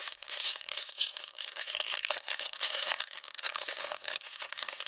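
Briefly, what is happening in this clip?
Hobby box of hockey trading cards being torn open and a foil card pack crinkling and tearing.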